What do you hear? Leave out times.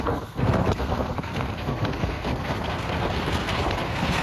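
Strong, gusting wind rushing over the microphone along with the rush of a moving vehicle, in the storm winds right beside a tornado.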